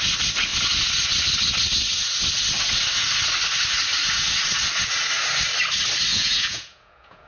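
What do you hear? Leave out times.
Compressed-air blow gun hissing as it blasts dust out of a core drill's gear housing, in two long bursts.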